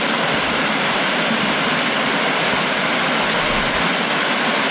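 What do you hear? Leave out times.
Steady rushing of a woodland waterfall and its rocky creek cascade.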